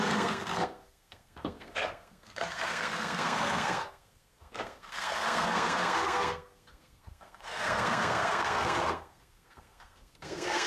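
Steel 1/4-inch square-notch trowel scraping thinset mortar across a shower ceiling in long overhead strokes, four passes of about two seconds each with short pauses between.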